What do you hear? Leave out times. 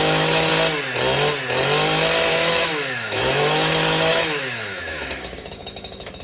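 Holzfforma 372 Pro 71cc two-stroke chainsaw firing up on a cold start after sitting for weeks.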